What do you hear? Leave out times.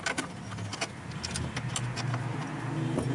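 Hands and tools working the hydraulic boot-lid pump unit loose from its mounting in a car boot: scattered metallic clicks, clinks and knocks.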